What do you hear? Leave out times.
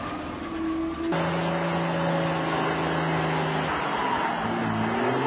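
A loaded log truck's diesel engine running low and steady.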